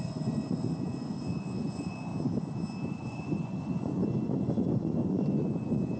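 A 50mm electric ducted fan (6000kv Dons' Wicked fan unit) on an RC F-35 jet in flight, giving a steady high whistle whose pitch dips slightly about five seconds in. Under it is a low rumble of wind on the microphone.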